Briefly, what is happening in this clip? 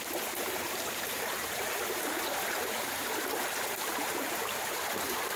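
Floodwater of a swollen creek rushing steadily, a continuous even rush of running water.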